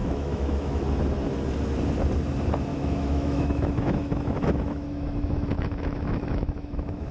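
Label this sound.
UTV engine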